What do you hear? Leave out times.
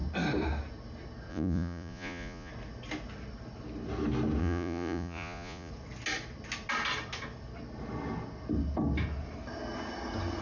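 A heavy steel rotary axis unit being set down and shifted into place on a metal mill table: scattered clunks and scrapes of metal on metal.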